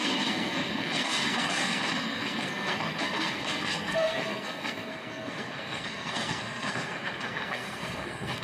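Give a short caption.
Skoda-built BDZ class 45 electric locomotive and its passenger coaches rolling past close by, wheels clicking over the rail joints.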